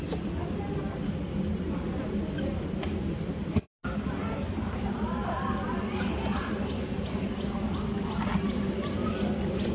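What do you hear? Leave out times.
Steady high-pitched chorus of insects trilling without a break.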